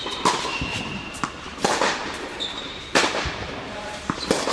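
Tennis ball struck by rackets and bouncing on an indoor hard court: sharp pops about every second and a half, echoing in the hall. Short high squeaks of tennis shoes on the court come between them.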